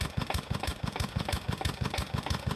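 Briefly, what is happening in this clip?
A 16-horsepower Chinese single-cylinder diesel engine on a tube well runs steadily.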